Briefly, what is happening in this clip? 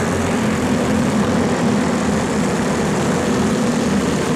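Racing go-kart engines running on track, a loud steady drone of several overlapping engine tones.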